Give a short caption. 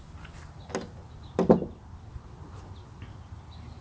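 Thin metal stiffener strip being slid out of a rubber wiper-blade refill by hand: faint rubbing.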